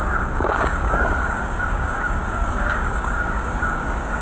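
Outdoor background with a steady low rumble, and one short bird call a little under a second in.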